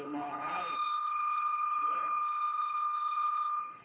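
Microphone feedback through a public-address system: a loud, steady high-pitched howl that swells up under the speaker's voice in the first second, holds for about three seconds, and cuts off suddenly just before the end.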